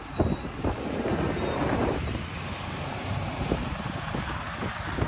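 School bus engine pulling away from the stop, a steady low rumble, with wind gusting on the microphone.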